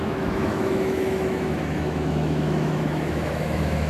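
John Deere tractor engine running steadily at full throttle, driving a silage bagger that is packing chopped silage. A steady lower hum joins about one and a half seconds in.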